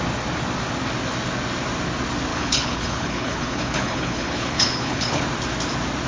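Steady low rumble of commercial kitchen ventilation, with a few faint short clicks about two and a half to four and a half seconds in.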